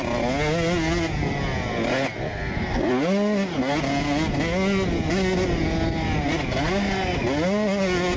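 Honda CR125's two-stroke single-cylinder engine under hard riding, its pitch climbing and dropping back again and again as the throttle is worked and gears change.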